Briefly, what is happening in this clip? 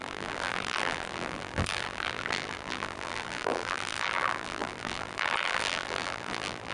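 Scattered handling and rustling noises as a barefoot child crosses a carpeted floor and takes something from a board lying on it.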